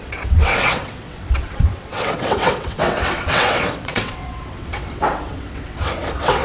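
Round file rasping across the cutters of a chainsaw chain in repeated hand strokes, roughly one a second, sharpening the teeth. A sharp click about four seconds in.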